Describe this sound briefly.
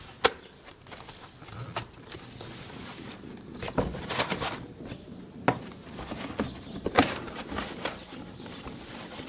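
Cardboard being handled and taped up: irregular rustling, crinkling and sharp ripping sounds of tape pulled off the roll and pressed onto the box.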